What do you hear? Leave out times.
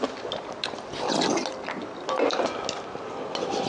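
Two people eating fast from bowls: spoons and chopsticks clicking and scraping against the dishes, with chewing.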